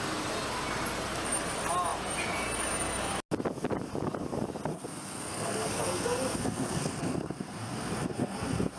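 City bus running, with engine and road noise and people talking. The sound drops out for a moment about three seconds in, at a cut, and picks up again with a choppier noise.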